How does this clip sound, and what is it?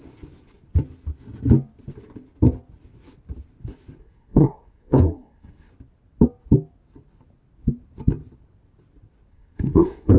Weird sounds of a big metal tin being handled and pressed. Recorded indoors on a Zoom H1n.